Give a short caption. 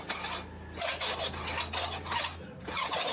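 Hand-turned valve seat cutter rasping against the valve seat of a new Eicher NC cylinder head as the seat is cut, in quick back-and-forth strokes. The strokes come in three runs.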